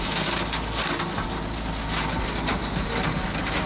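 Kioti 2610 compact tractor's diesel engine running steadily while a Bobcat 5 ft brush hog (rotary cutter) is backed into dry brush and briars, with irregular crackling and snapping as the stems are cut and crushed, the sharpest snaps about a second in and near the end.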